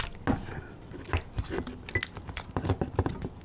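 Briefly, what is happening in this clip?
Small side cutters snipping the nickel strips and wires off a laptop battery pack's 18650 cells, with handling clatter of the cells: irregular sharp clicks and snaps.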